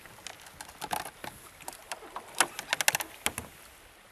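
A scatter of sharp clicks and knocks as a sea kayak contact line is deployed by hand: its metal snag-free connectors clip and knock against the kayak deck and deck lines. The knocks come thickest and loudest between about two and a half and three and a half seconds in.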